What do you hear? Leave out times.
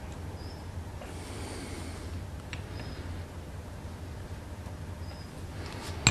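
Light metallic clicks and taps of thin steel strips against a stack of brass and copper sheets and the metal jig holding them as the layers are squared up.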